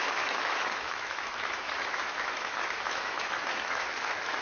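A congregation applauding: many hands clapping together, loudest in the first second and then holding a little lower.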